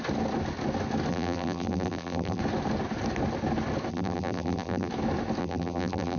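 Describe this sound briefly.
Rain drumming steadily and densely on a car's roof and windshield, heard from inside the car.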